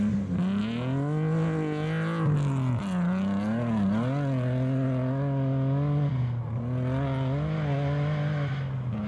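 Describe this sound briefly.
BMW E30 rally car's engine revving hard on a gravel stage, its pitch climbing and dropping over and over as it changes gear and lifts off for corners.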